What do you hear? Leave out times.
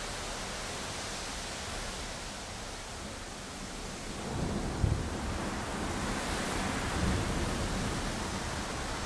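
Thunderstorm.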